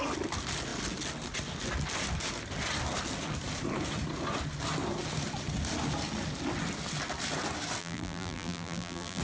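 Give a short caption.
Maltese puppies at play: paws scrabbling and scratching on the floor and crinkly fabric.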